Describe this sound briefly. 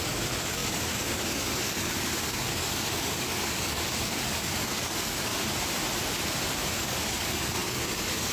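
Small waterfall cascades rushing over rock into pools, a steady, even rush of falling water.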